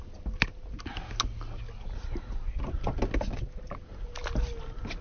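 Steady low rumble of wind and water around a small boat at sea, with a few sharp knocks and clicks from gear being handled on deck.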